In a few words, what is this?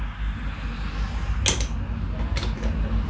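knocks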